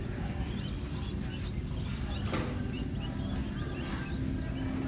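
Baby chicks peeping in a store brooder: many short, high chirps scattered throughout, over a steady low hum. A single knock about halfway through.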